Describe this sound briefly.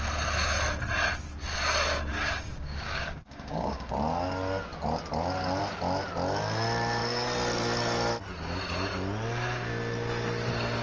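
A concrete groover on a long pole handle is scraped back and forth over fresh concrete to cut a control joint, making short rasping strokes with brief gaps between them.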